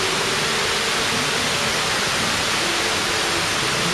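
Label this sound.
running water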